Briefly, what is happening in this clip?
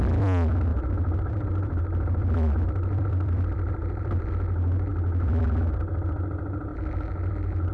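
Motorcycle running along, heard through a camera mounted on the bike.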